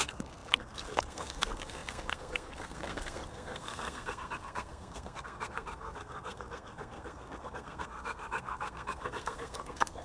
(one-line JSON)
{"title": "Téno, Pluneret, France - Mud sound and surroundings", "date": "2018-07-24 10:23:00", "description": "Mud sound. A curious dog quickly arrives and stay close to recorder and run away. Voices from hikers. Nearby highway traffic noise, continuous. Wind noise towards the end.\nBruit de vase. Un chien curieux cours vers l’enregistreur et reste à proximité pendant un instant puis repars. Voix de marcheurs. Bruit d’autoroute proche, continue. Bruit de vent sur la fin", "latitude": "47.67", "longitude": "-2.93", "altitude": "4", "timezone": "Europe/Paris"}